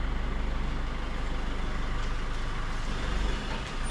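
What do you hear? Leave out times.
Mercedes-Benz Sprinter van's diesel engine running as the van is driven slowly forward.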